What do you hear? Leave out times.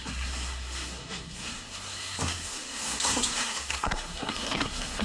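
Heavy painted steel bunker door being handled.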